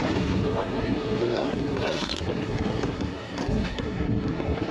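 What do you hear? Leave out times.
Wind buffeting the microphone in a steady rumble, with rustling and scattered sharp knocks from gloved hands handling gear.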